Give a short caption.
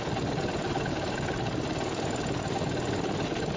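Embroidery machine stitching steadily, sewing the satin edge around the appliqué paint spill.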